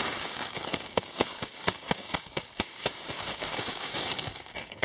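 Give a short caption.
Snow poured onto a campfire's hot embers and ashes to put it out.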